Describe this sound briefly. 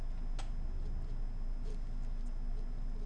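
Felt-tip marker writing on paper: short, faint squeaks and scratches of the pen tip, over a steady low electrical hum.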